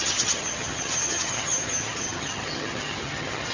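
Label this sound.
paintbrush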